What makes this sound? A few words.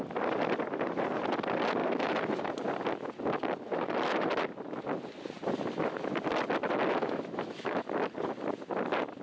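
wind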